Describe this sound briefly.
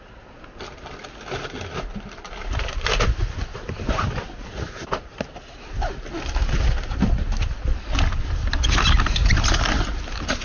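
Backpacks and gear being handled and packed.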